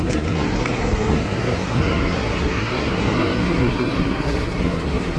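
Wind buffeting the microphone over the steady rush of river water pouring over a low dam.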